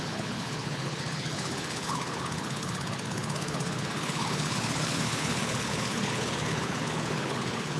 Dg., Bogotá, Colombia - Paisaje Sonoro, Zona Residencial
The soundscape was recorded near Calle 80 in the city of Bogota at 6:00 pm. A place where the traffic is constant.
At this time of day, it was raining very lightly, so the street when the cars pass, it sounds damp. And since it is a residential area, you can see dogs barking, and people in the distance talking.